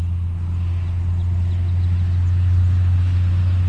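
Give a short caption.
A steady low mechanical hum from a motor or machine, growing gradually louder.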